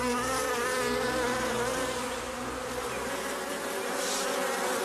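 Honeybees buzzing, a wavering drone of several pitches, strongest in the first couple of seconds and then a little softer.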